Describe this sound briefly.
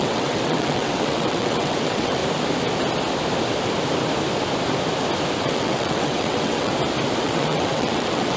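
Small mountain creek waterfall pouring over boulders into a pool: a steady rush of falling water.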